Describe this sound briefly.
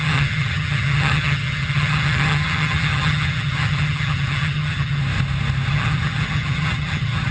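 Pilatus PC-6 Turbo Porter turboprop engine and propeller in flight, a steady drone with a constant low hum, heard from a camera mounted outside on the wing strut.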